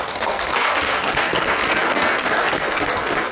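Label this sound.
audience applause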